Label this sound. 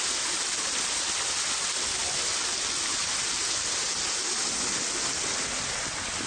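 fountain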